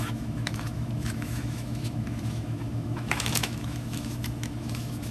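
Sheets of planner stickers and paper cards being handled and laid down by hand: faint rustles and light taps, a small cluster of them a little past halfway, over a steady low hum.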